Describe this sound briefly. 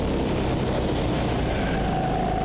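Go-kart engine heard onboard, running loud at high revs.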